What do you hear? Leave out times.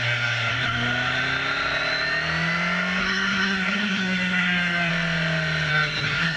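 Sport motorcycle engine running hard on a winding road.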